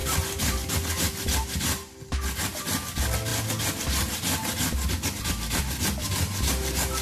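Peeled raw potato being grated on a stainless steel box grater: quick, repeated rasping strokes, with a short pause about two seconds in.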